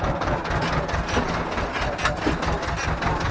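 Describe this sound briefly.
Ursus C-330M tractor's two-cylinder diesel engine running steadily with an even low throb.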